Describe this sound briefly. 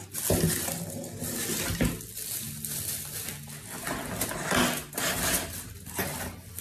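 Kitchen handling noises: cling film crinkling and a metal baking tray shifted and knocked on a wooden table.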